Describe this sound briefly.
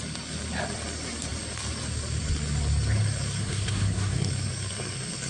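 Insects keeping up a steady high-pitched drone.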